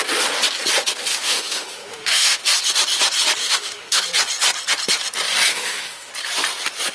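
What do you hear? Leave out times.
A shovel scrapes wet concrete out of a steel wheelbarrow in separate strokes.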